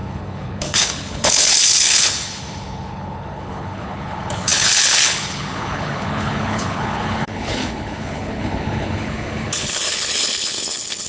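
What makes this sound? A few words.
welding torch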